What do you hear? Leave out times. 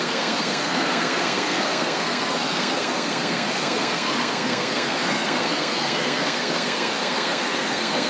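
Steady, even roar of factory machinery around a multi-deck veneer dryer.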